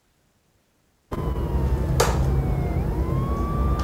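Film soundtrack over a video-call screen share: a low rumble with a single slow wailing tone that dips and then rises. A sharp click comes about two seconds in. The sound cuts in abruptly after a second of dead silence.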